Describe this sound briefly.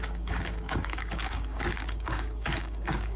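A hand beating thick ground urad dal batter for medu vada in a stainless steel bowl.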